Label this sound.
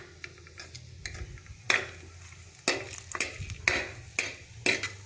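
ladle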